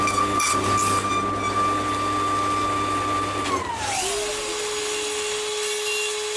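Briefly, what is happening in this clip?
Table saw running with a series of sharp knocks.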